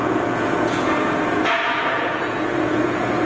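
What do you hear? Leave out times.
Poreba heavy-duty engine lathe running under power: a steady mechanical hum and gear whine from the headstock drive.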